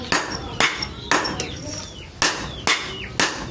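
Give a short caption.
Sledgehammer blows striking red-hot leaf-spring steel on an anvil as it is forged into an axe.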